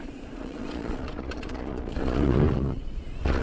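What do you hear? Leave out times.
Mountain bike riding fast down a dirt singletrack: tyres rolling and crunching over the trail, and the bike rattling and knocking over bumps.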